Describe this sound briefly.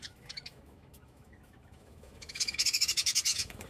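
Budgerigars calling: a few short chirps.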